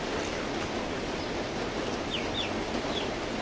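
Steady background hiss of outdoor ambience, with three short, falling bird chirps a little past halfway through.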